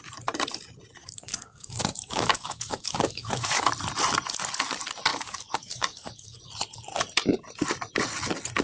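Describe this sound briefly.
Fingertips pressing into and breaking a brittle brown coating spread in a plastic tray: dense, uneven crackling and crunching with many small sharp snaps.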